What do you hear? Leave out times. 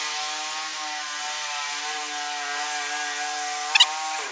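Wood-Mizer portable band sawmill running at speed, its engine-driven band blade sawing through a log.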